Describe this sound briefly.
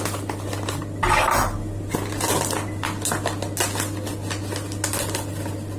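Cardboard box of cocoa powder handled and tipped over a plastic mixing bowl.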